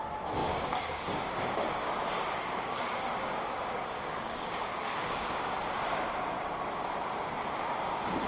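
Ice hockey play close to the goal: skate blades scraping the ice and a few sharp stick or puck clacks over a steady, loud rushing noise.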